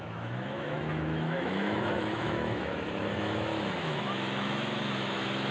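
Alcohol-burning super stock pulling tractor's engine under full load as the tractor takes off with the weight-transfer sled at the start of a pull. The engine note climbs, dips once about three and a half seconds in, and climbs back.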